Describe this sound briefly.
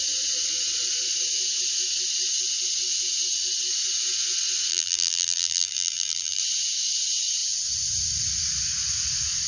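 Steady high-pitched dusk insect chorus in a eucalypt forest.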